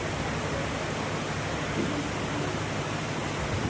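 Steady, even hiss of background noise with a faint low hum beneath it; no other sound stands out.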